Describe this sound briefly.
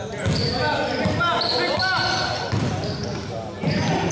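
Pickup basketball game in a reverberant gym: players calling out to each other, with a basketball bouncing on the hardwood floor.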